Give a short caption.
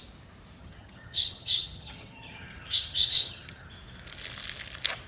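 Small bird chirping.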